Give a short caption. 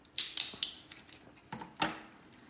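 Cured blue resin 3D prints being snapped apart by hand.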